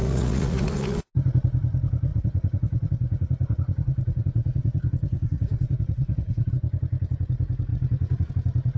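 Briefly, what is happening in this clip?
Polaris RZR side-by-side engine running while driving along a dirt trail.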